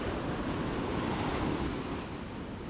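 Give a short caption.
Ocean surf breaking on a sandy beach, with the wash of waves swelling up several times over a steady roar. Wind buffets the microphone with a low rumble.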